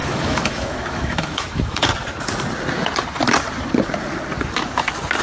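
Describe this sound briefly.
Skateboard flatground tricks on concrete: sharp cracks of the tail popping and the board landing, about a dozen over the stretch, with the wheels rolling and clattering between them.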